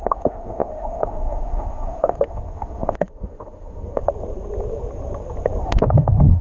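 Muffled underwater sound picked up by a submerged action camera: irregular clicks and knocks over a low rumble, which swells briefly about six seconds in.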